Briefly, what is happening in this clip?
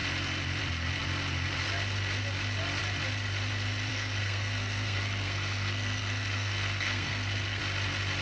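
BMW S1000R inline-four engine idling steadily.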